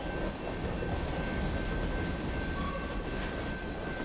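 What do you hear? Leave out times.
Freight train of covered hopper cars rolling past close by: a loud, steady rumble of wheels on rail, with a constant high whine running above it.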